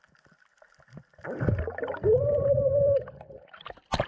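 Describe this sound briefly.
Muffled underwater sound of a diver.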